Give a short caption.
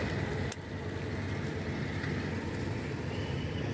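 A steady low motor drone.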